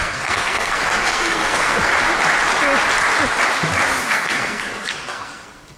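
Audience applauding at the end of a talk, the clapping steady for about four seconds and then dying away.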